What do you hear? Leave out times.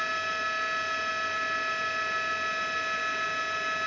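Steady hum and whine of a helicopter heard from inside the cabin, several fixed tones over an even noise, with no change in pitch or level.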